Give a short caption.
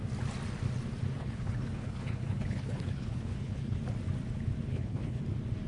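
Seaside wind and sea: a steady low rumble of wind on the microphone.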